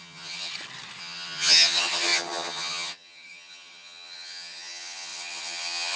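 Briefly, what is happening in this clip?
Nikko Bison RC buggy converted to a 3300kv sensorless brushless motor and 60 A controller on a 2S lipo, its motor whining high as it speeds past on asphalt with tyre noise. It makes about five passes, each swelling to a peak and fading, the whine dropping in pitch as the buggy goes by.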